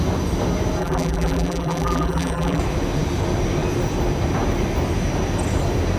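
Escalator running with a steady low mechanical rumble and hum.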